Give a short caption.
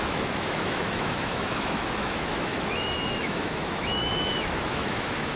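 Steady, full rush of a cascading waterfall, water pouring over rock ledges into a pool.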